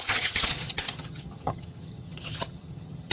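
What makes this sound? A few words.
card pack wrapper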